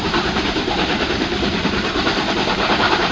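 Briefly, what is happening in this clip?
Special train hauled by the three-cylinder steam locomotive 01 1066 pulling away: the wheels of the passing coaches clatter on the rails, and the train noise fades steadily as it draws off into the distance.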